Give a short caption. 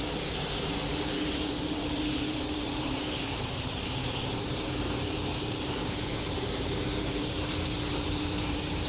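Compressed-air paint spray gun hissing steadily as a car body is sprayed, over the low rumble of a paint booth's ventilation, with a low hum that comes and goes.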